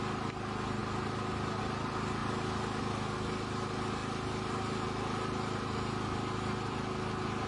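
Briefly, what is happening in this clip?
Loud, steady engine drone that holds one pitch.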